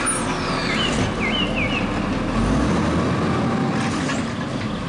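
Automated side-loader garbage truck's diesel engine running while its hydraulic arm lifts a wheeled trash cart, the engine rising a little about two and a half seconds in, with a few short squeaks between one and two seconds in.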